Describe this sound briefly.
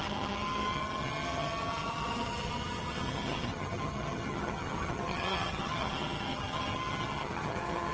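An IAME Leopard 125cc two-stroke kart engine at full throttle, recorded onboard.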